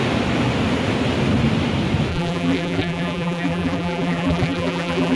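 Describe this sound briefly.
Sea surf breaking and washing in steadily, mixed with wind buffeting the microphone.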